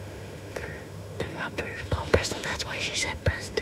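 A person whispering quietly for the second half or so, with a few small clicks among the whispers.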